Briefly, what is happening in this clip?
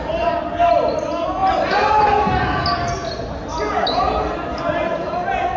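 Basketball game in a gym: a ball bouncing on the hardwood floor with short sharp knocks, amid players' and spectators' voices and shouts, all echoing in the large hall.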